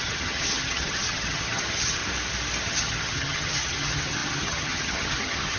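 Shredded butternut squash sizzling in hot oil in a cast iron skillet, a steady hiss with light crackles every second or so.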